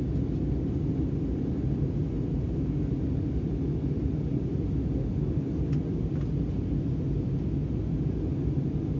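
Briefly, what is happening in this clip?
Steady low rumble of an airliner's cabin in flight: jet engines and rushing air heard from a window seat over the wing during the descent.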